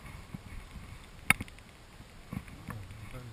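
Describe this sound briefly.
Sharp clicks and knocks from a spinning rod and reel being handled as the rod is raised.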